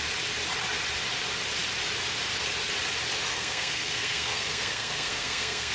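Diced chicken sizzling steadily in butter in a skillet, with a fork stirring the pieces and now and then tapping the pan.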